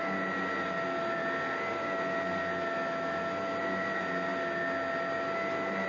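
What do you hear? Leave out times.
Shark NV680 Powered Lift-Away upright vacuum cleaner running in lift-away mode, with the powered brush-roll head pushed over carpet. Its motor gives a loud, steady, high whine.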